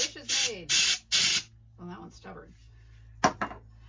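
A can of compressed air sprayed in four quick, loud bursts within the first second and a half, blowing out birthday candles.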